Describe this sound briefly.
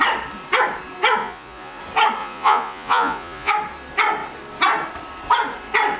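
Pug puppy barking over and over, dozens of sharp, high-pitched barks in quick runs broken by a few short pauses. A robot vacuum cleaner runs with a faint steady hum underneath.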